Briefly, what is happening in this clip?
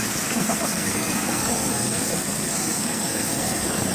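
Toyota Land Cruiser 70's diesel engine running low and steady under a constant high-pitched hiss.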